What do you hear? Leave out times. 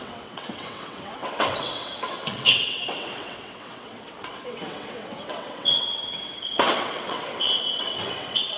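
Badminton rally.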